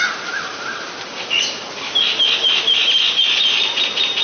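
A bird calling: a short high note, then from about two seconds in a rapid run of short, high, evenly repeated notes, about seven a second.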